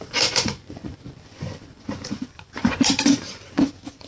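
A few short, sharp rustles and clicks close to the microphone, with quiet gaps between them: handling noise as someone moves right beside the phone.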